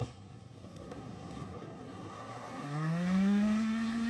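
The Honda Fit's four-cylinder engine revs hard; about three seconds in the pitch climbs steeply and holds high while the front wheels spin on the dirt and throw up smoke. A single sharp click comes near the start.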